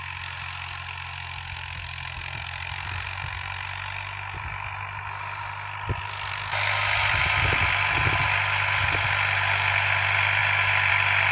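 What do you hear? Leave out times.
A Fiat 480 tractor's diesel engine running steadily under load while pulling a tillage implement through ploughed soil.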